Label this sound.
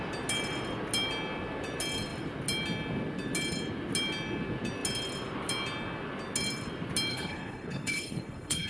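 freight train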